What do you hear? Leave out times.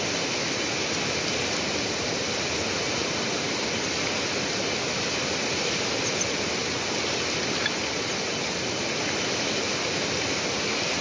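Steady rush of a swollen, fast-flowing river.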